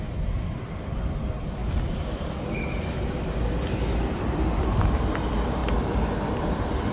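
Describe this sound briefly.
Steady outdoor background noise, mostly a low rumble, with a few faint ticks.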